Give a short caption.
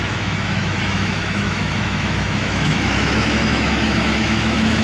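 Fendt tractors' diesel engines pulling hard against each other in a tractor tug-of-war.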